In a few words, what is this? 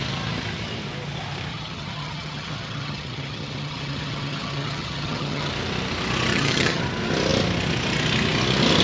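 race car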